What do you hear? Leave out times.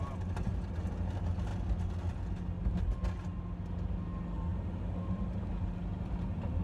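Plow truck's engine running steadily, heard from inside the cab while the plow pushes snow, with scattered knocks.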